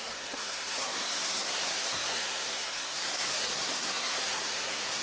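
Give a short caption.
Small waves breaking and washing up on a sandy beach: a steady surf hiss that swells and eases.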